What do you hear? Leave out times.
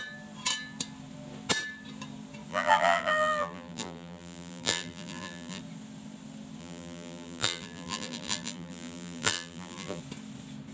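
Claw hammer striking a steel punch to peen over the rivets on a string-trimmer plate laid on a steel rail: about a dozen sharp metallic taps at irregular intervals.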